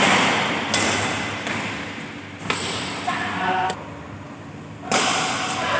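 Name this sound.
badminton racket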